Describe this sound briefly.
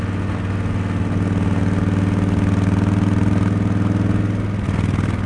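A Harley-Davidson Street Bob 114's Milwaukee-Eight 114 V-twin running under way through Cobra Neighbor Hater slip-on mufflers, a loud, deep exhaust note.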